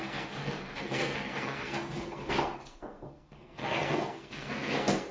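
Knife blade scraping and cutting along an old bead of caulk at the joint between the tile wall and the bathtub. The scraping strokes pause briefly about two and a half seconds in, then start again.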